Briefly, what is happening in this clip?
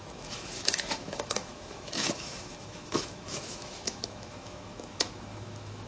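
Hands handling paper and tape close to the microphone: short rustles, crinkles and scattered sharp clicks and taps as pieces are peeled, snipped and pressed down.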